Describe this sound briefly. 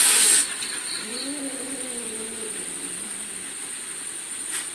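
A cat hisses and spits at a dog in four sharp, loud bursts, a defensive threat.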